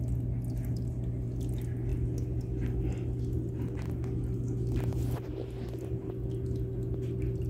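Water trickling and dripping down rock and wood in a paludarium's small waterfall, faint, with a steady low hum underneath.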